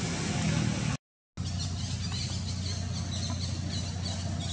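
Outdoor background with a steady low hum. It drops to silence for a moment just over a second in, then comes back with faint, high, repeated chirping.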